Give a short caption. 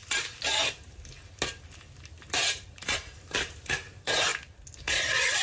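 Metal spatula scraping and tapping against a wok as diced Chinese sausage is stir-fried in hot oil, in about a dozen irregular strokes.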